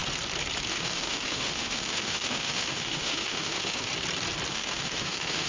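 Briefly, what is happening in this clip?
Freezing rain and sleet pattering on a car's glass, a steady hiss heard from inside the car.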